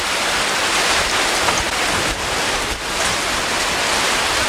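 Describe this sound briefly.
Choppy sea and breaking surf washing steadily, with wind buffeting the microphone.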